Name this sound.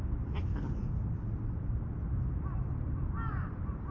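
bird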